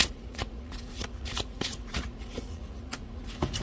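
An oracle card deck being shuffled and handled by hand: a faint, irregular run of card snaps and flicks, a few a second.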